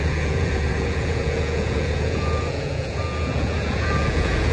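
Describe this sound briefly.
Heavy diesel earth-moving machinery running steadily.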